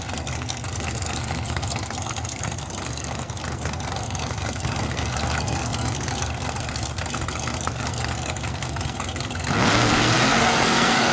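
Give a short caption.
Top Sportsman drag car's V8 engine running at the starting line.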